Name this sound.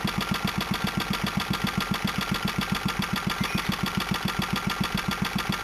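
small engine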